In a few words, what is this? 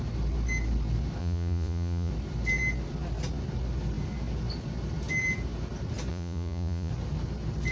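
card reader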